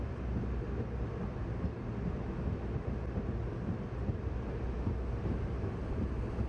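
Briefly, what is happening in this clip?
Express passenger train running at speed, heard from inside a coach: a steady rumble of wheels on rail.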